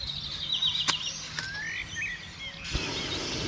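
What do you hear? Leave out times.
Many birds chirping and singing together, quick overlapping calls throughout.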